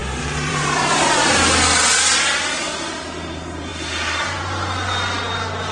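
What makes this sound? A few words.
RC jet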